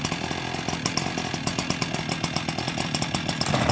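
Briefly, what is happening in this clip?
Two Husqvarna 395 chainsaws on a double-ended Alaskan chainsaw mill, first running slowly with a fast uneven beat.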